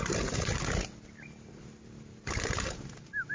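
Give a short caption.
Spotted dove flapping its wings in three flurries.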